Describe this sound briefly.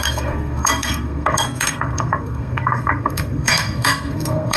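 Metal spoon mixing pork cubes in soy sauce and garlic in a glass bowl, clinking against the glass.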